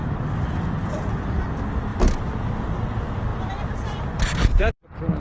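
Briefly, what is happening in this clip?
Steady traffic noise from a nearby freeway, a continuous low rumble and hiss, broken by a few short knocks.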